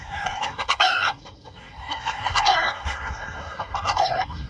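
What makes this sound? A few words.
rooster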